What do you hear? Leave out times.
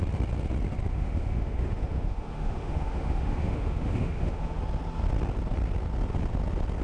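Yamaha Tracer 9 GT's 890 cc three-cylinder engine running on the move, its note rising and falling, with two brief dips, under heavy wind rush on the microphone.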